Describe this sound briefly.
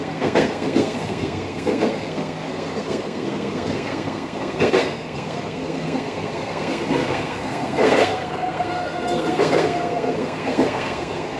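Passenger train coaches running at about 55 km/h, heard from the rear of the last coach: a steady rumble of wheels on rail.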